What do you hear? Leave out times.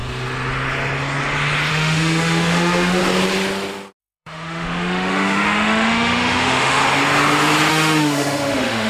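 Road cars' engines accelerating out of a corner, one after another, each note climbing in pitch with a few drops at gear changes. The sound is split into several short segments by brief silent cuts.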